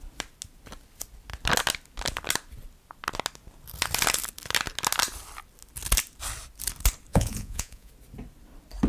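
A Galaxy instant hot chocolate sachet being crinkled and torn open close to a microphone: crackling handling noise, with a ripping tear about three and a half to four and a half seconds in.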